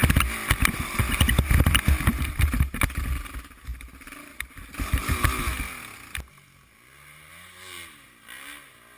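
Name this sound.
motorcycle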